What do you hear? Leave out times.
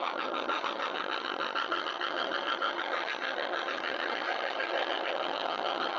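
Victorian Railways R class 4-6-4 steam locomotive working hard at speed, its exhaust beating in a fast, even chuff, with the train's running noise behind it. Played back from old videotape through a television speaker, so it sounds thin and has no bass.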